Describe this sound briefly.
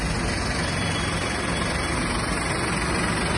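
Mini Cooper engine idling steadily while it takes an engine carbon-cleaning treatment through hoses from the cleaning machine.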